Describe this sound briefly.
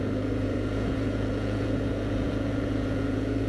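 BMW R1250GS Adventure's boxer-twin engine pulling steadily as the motorcycle gathers speed on the open road, with wind and road noise around it. The engine note climbs slowly.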